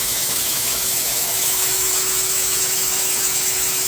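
Machine-tool chip-wash coolant lines running continuously: coolant gushing from the washdown nozzle and flushing metal chips down the trough, over a steady pump hum.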